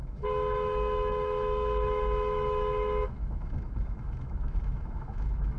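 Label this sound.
car horn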